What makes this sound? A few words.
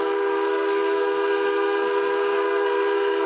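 steam whistle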